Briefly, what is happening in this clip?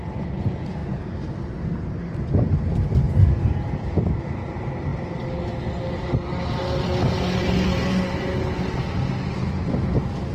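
Road and engine noise inside a moving Tata car's cabin: a steady low rumble from tyres and engine, broken by a few soft knocks.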